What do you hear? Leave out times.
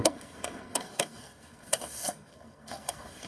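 Plastic syringe working on an Epson inkjet printhead's ink inlets, its plunger pumped to force air through clogged nozzle channels: a run of irregular sharp plastic clicks.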